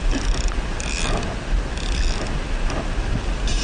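Fly reel's click-and-pawl drag ratcheting in several short spells while a hooked steelhead pulls against a bent spey rod.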